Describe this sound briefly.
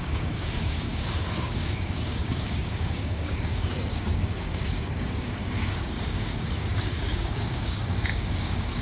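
Steady, high-pitched chorus of crickets and other insects, with a faint low rumble underneath.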